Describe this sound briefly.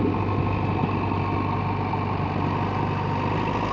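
JCB 3DX backhoe loader's diesel engine running steadily as the machine works, pushing its front bucket through dry grass and soil.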